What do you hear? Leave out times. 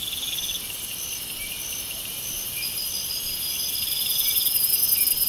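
Night insects such as crickets chirping in regular repeated short pulses over a steady high hiss.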